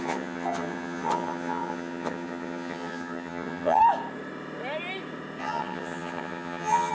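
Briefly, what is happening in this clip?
A forklift engine idling steadily. Several short rising vocal cries cut in over it.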